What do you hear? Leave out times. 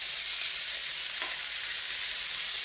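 Raw prawns sizzling steadily in hot oil in a frying pan.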